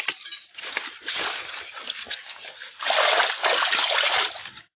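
Shallow pond water sloshing and splashing as a bamboo fish trap is moved through it, with many small clicks and a louder stretch of splashing about three seconds in. The sound cuts off abruptly about four and a half seconds in.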